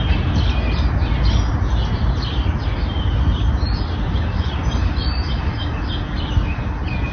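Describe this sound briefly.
Many small birds chirping and calling in quick, overlapping short notes over a low steady rumble.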